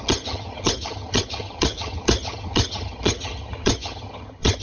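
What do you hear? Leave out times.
Intratec TEC-9 9mm semi-automatic pistol being fired outdoors.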